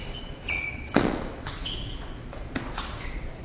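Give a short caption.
Table tennis rally: the plastic ball clicking sharply off bats and the table, with several short high squeaks of rubber-soled shoes on the sports floor as the players move.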